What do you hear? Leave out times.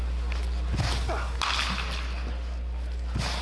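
Baseball live batting practice.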